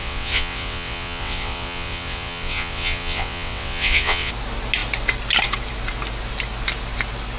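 Water in close-up ASMR recording: faint, irregular small drips and wet clicks, with a few louder ones about halfway through.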